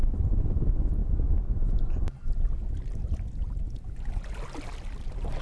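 Wind buffeting an action camera's microphone: a loud, uneven low rumble, with one sharp click a little past one and a half seconds in.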